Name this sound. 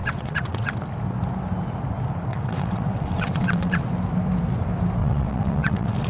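bird bathing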